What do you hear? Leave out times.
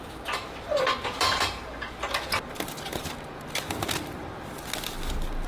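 Cargo-handling noise: scattered knocks and clatters from pallets, a manual pallet jack and plastic wrap.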